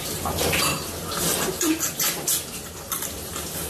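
Chopsticks clicking and clinking against ceramic bowls and plates during a meal: a scattered run of short, sharp clicks.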